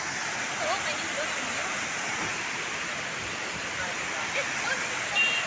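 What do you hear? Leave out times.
Multi-tiered cascading waterfall and fast white-water river rushing steadily: a strong current. Faint voices are heard under it now and then.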